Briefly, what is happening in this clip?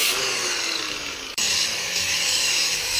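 Electric angle grinder cutting and grinding the steel of a Toyota 8-inch rear axle housing, taking the breather and parking brake cable bracket off the top. It runs in several passes.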